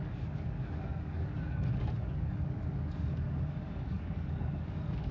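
Steady low rumble of a car travelling at freeway speed, heard from inside the cabin: engine and tyre road noise.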